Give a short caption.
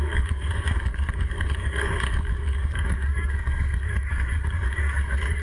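Wind rushing over a GoPro camera's microphone as a mountain bike rolls fast along a dirt trail: a steady, heavy low rumble, with the bike and camera mount rattling in constant small knocks over roots and rocks.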